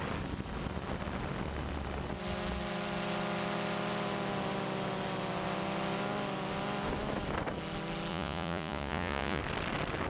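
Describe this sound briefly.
Camera drone's motors and propellers running steadily, heard through the onboard microphone with wind rushing across it.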